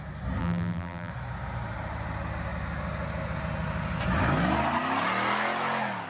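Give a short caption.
Car engine running steadily.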